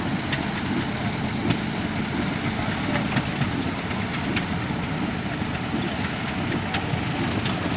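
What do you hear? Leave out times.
Steady low rumble of old engines running, with a few scattered light clicks.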